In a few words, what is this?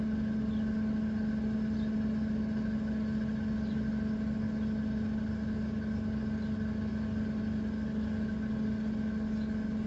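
engine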